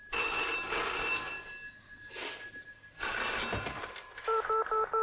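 Telephone bell ringing, two rings a few seconds apart, then four short quick beeps near the end.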